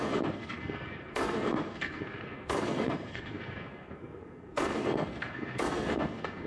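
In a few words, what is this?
rifle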